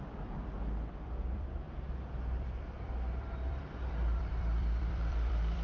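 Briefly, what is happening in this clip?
Road traffic on a busy city street: a steady rumble of passing cars.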